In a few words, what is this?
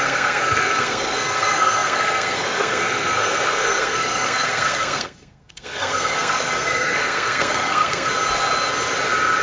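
vacuum cleaner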